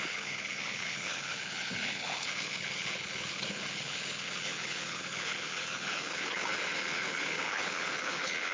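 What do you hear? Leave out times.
Jurgens XT 140 Dewhot 6-litre geyser running with water flowing through its hoses, a steady low hum throughout.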